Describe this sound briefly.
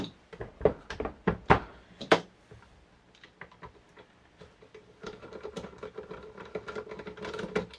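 Scattered metallic clicks and taps of a flathead screwdriver working the small stainless-steel fore-end screws out of a pump-action shotgun, with the screws and tools handled on the bench.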